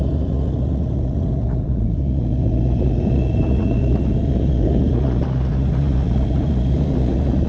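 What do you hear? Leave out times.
Indian Chief Bobber V-twin cruiser motorcycle being ridden on the road, heavy wind rushing over the rider's camera microphone.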